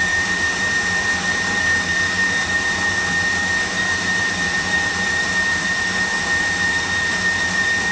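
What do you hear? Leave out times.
KitchenAid Professional 600 stand mixer running steadily at speed 4, its wire whip beating a foamy egg-and-sugar sponge-cake batter, with a constant high motor whine.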